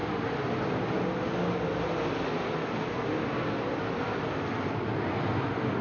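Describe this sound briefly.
A field of dirt late model race cars running at speed, their V8 engines overlapping in a loud, steady drone.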